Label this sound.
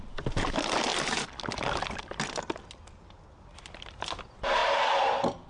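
cooler lid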